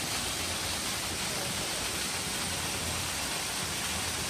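Small waterfall pouring over rocks and splashing onto the stones below: a steady, even rush of falling water.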